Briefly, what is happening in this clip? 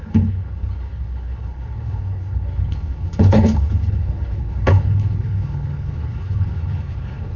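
Sharp metallic clicks and knocks from the HP Envy x360 13's steel laptop hinge being adjusted with needle-nose pliers and handled.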